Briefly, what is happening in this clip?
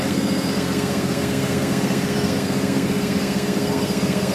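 Boat's marine diesel engine running steadily close by, a low, rapidly throbbing hum with a faint steady whine above it.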